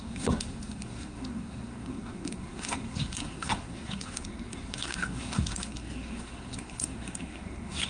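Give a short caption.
Elmer's Neon Wonderland clear slime with small rainbow beads being poked, pressed and squeezed by hand, giving irregular small clicks and crackling pops as air pockets in the slime burst.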